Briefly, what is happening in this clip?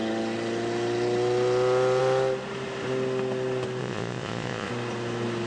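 Toyota Camry four-cylinder engine running through a Magnaflow Street Series cat-back exhaust while driving. The exhaust note climbs in pitch under throttle and drops back several times.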